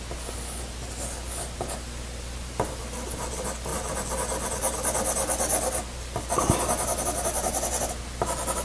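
4B graphite pencil shading on drawing paper: faint scratchy back-and-forth strokes in quick runs, the first starting about three seconds in, with short pauses between runs.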